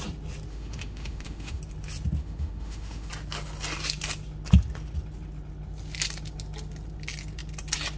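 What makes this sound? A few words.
onion skin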